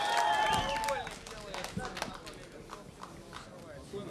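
Shouting from the crowd, including one long drawn-out yell, for about the first second, then quieter hall noise with scattered sharp knocks from the fighters grappling and striking on the ring canvas.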